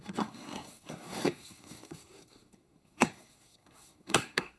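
A wooden lock box being handled as its glass lid is slid into place: a scraping rustle over the first second and a half, then two sharp clicks about a second apart, the second the loudest.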